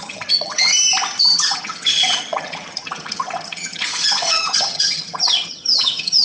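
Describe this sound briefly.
Asian glossy starling calls: a busy, unbroken stream of sharp whistles, chirps and squawky notes.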